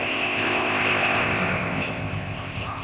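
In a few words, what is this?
roller coaster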